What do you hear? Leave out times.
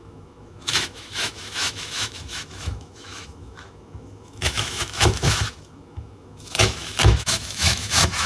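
Kitchen knife slicing and dicing a peeled onion on a wooden cutting board: runs of quick knocks as the blade cuts through and strikes the board, broken by short pauses.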